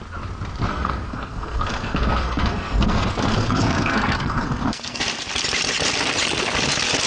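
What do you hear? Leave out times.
Downhill mountain bikes riding over a rocky dirt trail: tyres crunching on stones and gravel, with irregular rattles and knocks as the bikes bounce. The sound changes abruptly several times as the shots cut.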